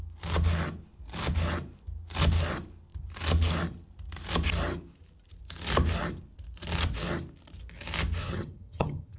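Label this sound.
knife chopping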